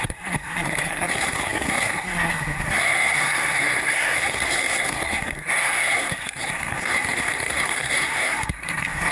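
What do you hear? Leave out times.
Small nitro engine of a 1/8-scale Intech BR-5 RC buggy, heard on board, revving up and down over and over as it laps a dirt track.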